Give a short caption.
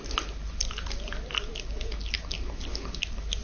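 Oily fingers and palms rubbing and pressing together close to the microphone: a continuous run of small wet, sticky clicks and crackles.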